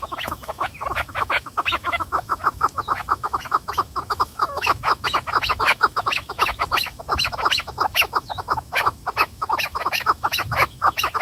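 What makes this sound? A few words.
partridge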